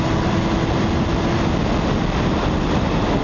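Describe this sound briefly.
2001 Yamaha R1's inline-four engine pulling at high speed under heavy wind roar on the helmet microphone.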